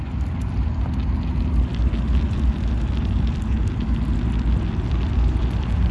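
Wood and charcoal fire crackling with scattered small pops under horned turban shells grilling on a wire grill, the juices in the shells bubbling and sizzling. A low steady rumble sits underneath.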